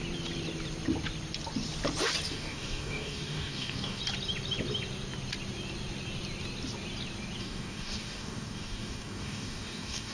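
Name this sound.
animal calls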